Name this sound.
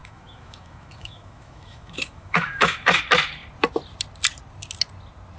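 knife batoning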